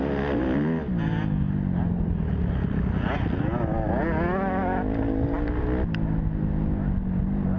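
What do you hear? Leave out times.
Motocross bike engine being ridden hard on a dirt track, the revs repeatedly climbing and falling as the rider accelerates and backs off.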